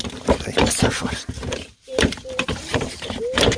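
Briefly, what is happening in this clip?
Plastic wheel-arch liner being pulled back by hand: a run of irregular knocks and clicks with short squeaks as the plastic flexes and rubs against the bodywork.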